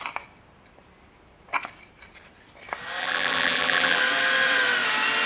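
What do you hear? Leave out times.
A wooden knife-handle scale is rubbed back and forth by hand on sandpaper fixed to a block, in quick, even strokes.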